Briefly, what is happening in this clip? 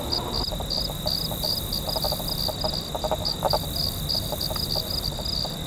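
Night chorus of crickets: a fast, even pulsing chirp over a steady high trill, with faint scattered lower calls beneath.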